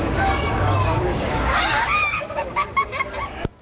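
Children's voices, with loud, wavering, honk-like shouts or laughter over a background of crowd noise. A sharp click comes near the end, and the sound then drops much quieter.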